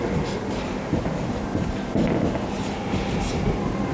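Marker pen writing on flip chart paper: faint, scratchy squeaks of short pen strokes, with a sharper tap about two seconds in.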